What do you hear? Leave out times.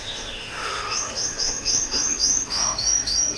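Songbirds chirping and singing.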